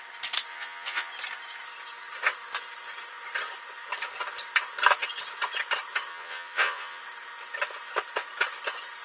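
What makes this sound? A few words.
food containers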